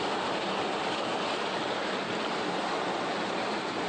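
Fast-flowing floodwater rushing steadily around a stranded car, heard from inside the flooded cabin, with water still pouring in.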